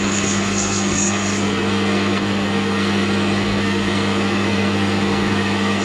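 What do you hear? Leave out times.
Geared-head metal lathe running steadily with a brass bush spinning in the chuck, a constant mechanical drone.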